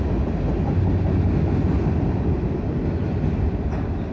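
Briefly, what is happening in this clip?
Freight train rolling along the track: a steady low rumble of the passing cars.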